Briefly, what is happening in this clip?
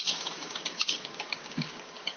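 Computer keyboard typing: quick, irregular key clicks in small flurries, over a steady background hiss.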